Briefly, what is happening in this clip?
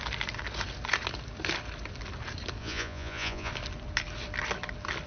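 A spatula scrapes and tosses mud crab pieces in a metal wok.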